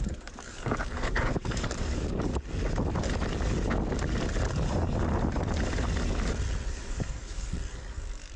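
Mountain bike riding down a rough trail: wind buffeting the microphone over the rattle and crunch of tyres on dirt and rock, with many sharp knocks from the bike. The noise builds about half a second in and eases near the end.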